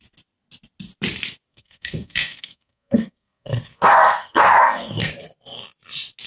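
Yorkshire terrier barking, with two loud barks in quick succession about four seconds in and softer yaps around them, amid light clicks and rattles.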